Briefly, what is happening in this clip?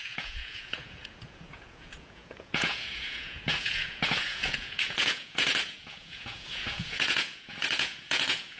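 Rifle gunfire at close range.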